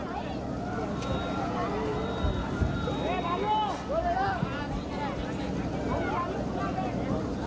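Crowd chatter: many voices talking at once, with no single speaker standing out, over a steady low hum. A faint, steady high tone sounds for about three seconds, starting about half a second in.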